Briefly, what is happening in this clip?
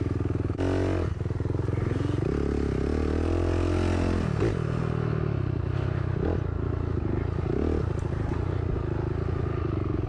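Dirt bike engine being ridden.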